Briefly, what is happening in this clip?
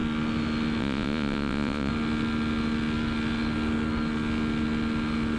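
Honda CB300F Twister single-cylinder engine, fitted with a tuned camshaft, running flat out in sixth gear at about 160 km/h, heard on board with wind noise. The engine note holds one steady pitch, the sign of the bike sitting at its top speed.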